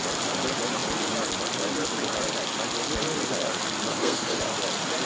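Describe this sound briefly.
Rain falling, a steady, even wash of noise.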